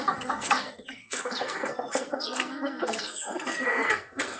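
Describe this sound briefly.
Chickens clucking faintly, with scattered small clicks and pecking sounds.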